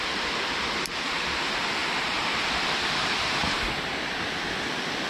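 Water pouring over a dam spillway: a steady rushing noise, with one short click about half a second in.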